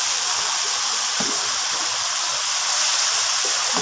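Onion-tomato masala with spices frying in oil in a non-stick wok: a steady sizzle as it is roasted, with two faint knocks, one about one and a half seconds in and one near the end.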